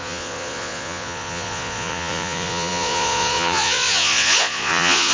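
Traxxas Revo 3.3 nitro RC truck's small two-stroke glow engine buzzing as the truck drives closer, growing steadily louder. About three and a half seconds in it starts revving rapidly up and down as it comes near.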